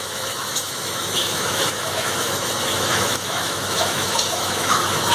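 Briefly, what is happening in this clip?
Hot oil sizzling steadily in a pressure cooker under freshly added raw potato cubes and cut cowpea pods.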